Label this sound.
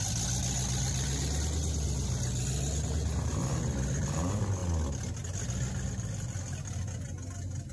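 truck engine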